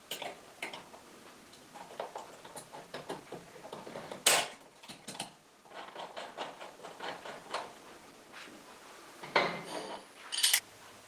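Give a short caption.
A hammer striking metal during motorcycle steering-head bearing work.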